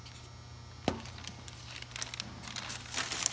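Handling noise on a steel tray: a single sharp knock about half a second in, then a plastic bag of PeatSorb absorbent crinkling near the end, over a steady low hum.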